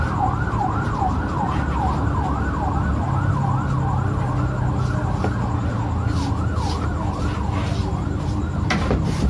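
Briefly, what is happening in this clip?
A knife cutting through papaya and knocking on a plastic cutting board a few times.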